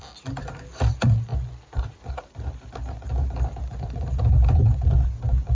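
Inflated latex balloon being knotted and handled: scattered small rubbery clicks and squeaks, with a sharp snap about a second in. Later a low rubbing rumble as the balloon is pressed right up against the phone.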